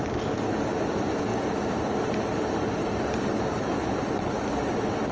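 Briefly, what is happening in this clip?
Small fire of dry split firewood just catching over fire starters, burning with a faint steady hiss and a few sharp crackles.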